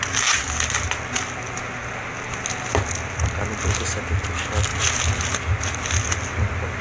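A few sharp snips and clicks of scissors cutting plastic parcel packaging, then crinkling and crackling of bubble wrap being handled and unwrapped by hand.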